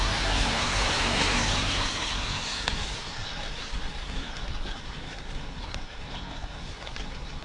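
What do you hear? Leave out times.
A car passing on a wet street.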